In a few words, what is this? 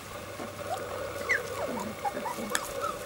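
puppy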